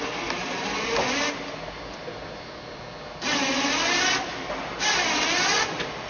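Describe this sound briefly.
Electric drive motor of an aircraft tow tractor whining as it works a plane's nose wheel onto its cradle, the pitch wavering as it runs.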